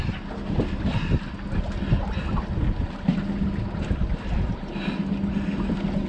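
Wind gusting on the microphone over a steady low hum, with scattered knocks and bumps in an aluminium boat.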